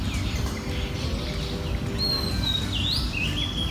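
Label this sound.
bird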